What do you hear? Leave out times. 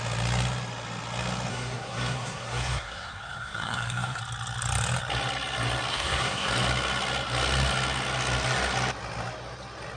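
Farm tractor diesel engines running under load while pulling disc tillers through dry soil, a steady engine drone.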